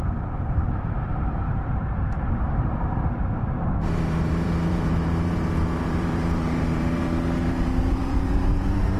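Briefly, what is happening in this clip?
Porsche 911 Carrera T's twin-turbo flat-six accelerating, its note climbing steadily in pitch through one long pull.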